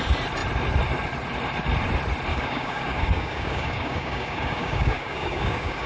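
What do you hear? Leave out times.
Wind buffeting the microphone outdoors: a low, uneven rumble that comes and goes in gusts, with no clear animal calls.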